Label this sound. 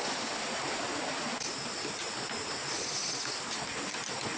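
bamboo poles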